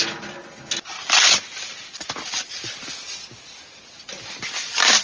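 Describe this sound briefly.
A small stainless-steel wood stove being loaded and lit: kindling and paper rustling, with scattered sharp knocks and clicks of wood and the metal door against the firebox.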